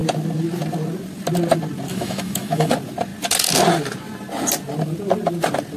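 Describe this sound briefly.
Screwdriver turning a small screw in the plastic casing of a toy coin bank: scattered light clicks and ticks.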